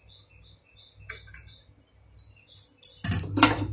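Aluminium pressure cooker lid put on and closed: two sudden metallic clanks about three seconds in, after a quiet stretch with faint high chirps.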